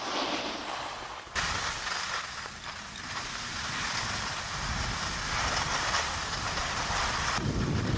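Skis sliding and scraping over snow on a slow descent, a steady hiss that gets suddenly louder about one and a half seconds in, with wind buffeting the microphone underneath.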